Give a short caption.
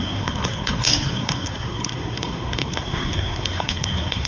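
Scattered clicks and crackles of outdoor handling or footsteps.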